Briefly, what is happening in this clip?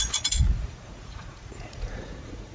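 Enamelled metal lid clinking against a small enamel pot as it is handled and set on.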